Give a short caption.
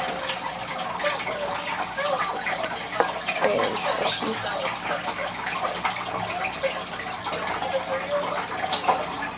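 Soft scratchy rustling of a foam squishy being squeezed and handled close to the microphone, over a steady hiss.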